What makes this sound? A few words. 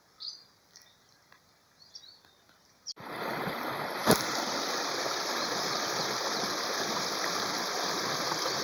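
waterfall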